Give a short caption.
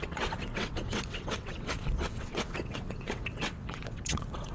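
Close-miked chewing and biting of yangnyeom-sauced boneless fried chicken: many short mouth clicks and crunches, with a few longer noisy chewing passages.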